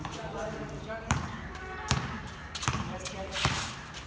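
A basketball bouncing on a hard outdoor court: four sharp bounces about three-quarters of a second apart, the first just over a second in.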